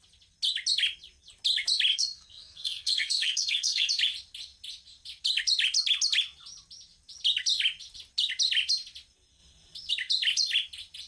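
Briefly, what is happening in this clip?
Bar-winged prinia (ciblek) singing.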